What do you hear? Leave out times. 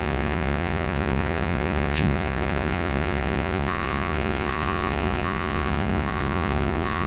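Hydrema 912ES articulated dump truck's diesel engine idling steadily.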